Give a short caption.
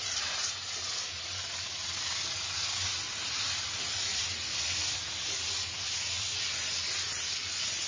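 Steam car-wash gun jetting steam onto a car's paint and glass: a steady, loud hiss.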